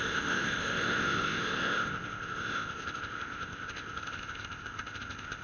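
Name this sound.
scooter engine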